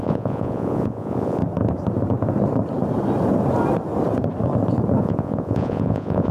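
A mass barrage of aerial fireworks shells bursting: many overlapping bangs and crackles in quick succession, with no break.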